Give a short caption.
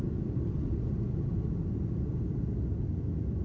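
Airbus A330-300's Rolls-Royce Trent 772 engines at takeoff thrust, heard inside the cabin: a loud, steady, deep rumble of engines and airflow as the jet lifts off the runway and climbs out.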